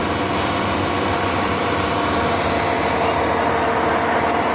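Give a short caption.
A heavy engine running steadily, an even hum with several steady tones and no change in speed.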